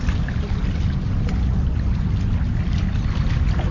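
Wind rumbling on the microphone over water sloshing and splashing.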